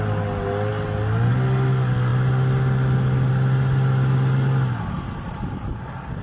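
Small boat's outboard motor running steadily, its pitch stepping up as it speeds up about half a second in, then dropping back and fading near the end.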